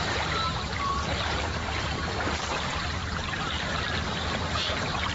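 Small waves lapping faintly at a lake's edge, with a steady low rumble of wind on the microphone.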